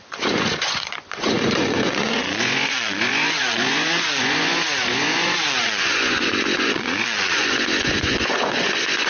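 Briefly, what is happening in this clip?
Zenoah two-stroke top-handle chainsaw engine, cold-started on choke.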